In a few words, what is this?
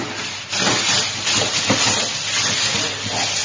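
aluminium foil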